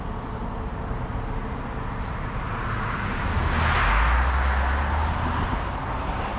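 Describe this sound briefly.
Road and wind noise from the roof of a moving minivan in city traffic: a steady hum under tyre and air noise.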